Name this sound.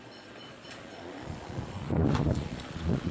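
car alarm beeper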